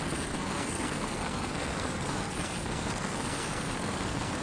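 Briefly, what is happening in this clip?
Honda Bros single-cylinder motorcycle ridden at about 120 to 140 km/h: a loud, steady rush of wind and road noise over the engine running hard, with no let-up.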